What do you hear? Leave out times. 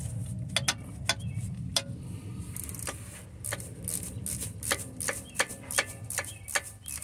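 Hand ratchet clicking on the torque mount bolt of a 2013 Ford Escape. First come scattered metallic clinks of tools on the bracket.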